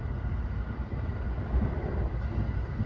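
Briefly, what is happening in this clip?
Running noise heard inside the unpowered trailer car of a JR West 321 series electric commuter train: a steady low rumble of wheels on rail, with a faint steady high whine.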